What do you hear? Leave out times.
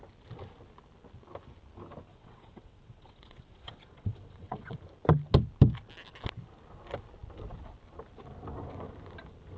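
Wet gill net being hauled and handled aboard a small fishing boat: rustling and scraping of the net and gloved hands, with a few sharp knocks against the boat scattered through, over a low rumbling background.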